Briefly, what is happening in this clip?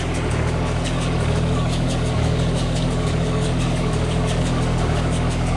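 Fiat 540 tractor's diesel engine running steadily.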